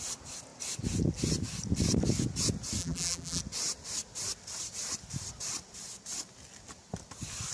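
A stiff bristle brush scrubbing hard across the bricks and mortar joints of a brick chimney in quick back-and-forth strokes, about three a second. A low rumble runs between about a half and two and a half seconds in.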